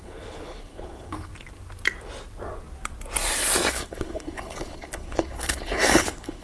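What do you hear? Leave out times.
A person chewing and biting mouthfuls of stir-fried Wai Wai instant noodles, with many small mouth clicks and clinks of a metal fork dragging noodles across a wooden board.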